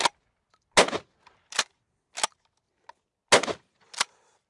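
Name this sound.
shotgun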